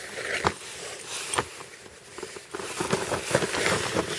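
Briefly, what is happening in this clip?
Irregular metallic clicks, scraping and rattling of a key being worked in a stiff small lock with gloved hands, mixed with rustling; the lock is hard to open because of corrosion and rust.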